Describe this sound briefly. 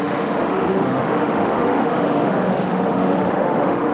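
Steady rain falling on a city street, a continuous wash of noise, with the low hum of passing traffic underneath.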